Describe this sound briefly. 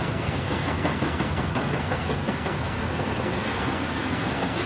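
Double-stack intermodal well cars rolling past at speed, their steel wheels running steadily on the rails.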